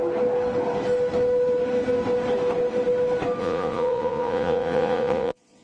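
Passenger train coaches rolling past, a dense rumble with a steady high tone held over it. The sound cuts off suddenly about five and a half seconds in, leaving only a faint background.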